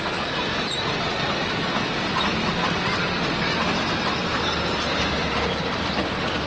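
A 15-inch gauge miniature train, a small locomotive hauling loaded passenger cars, running steadily along the track with its wheels rolling on the rails.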